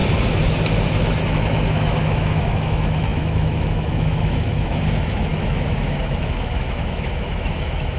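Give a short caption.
Balkar combine harvester running at full work while cutting wheat: a steady engine and threshing-machinery hum.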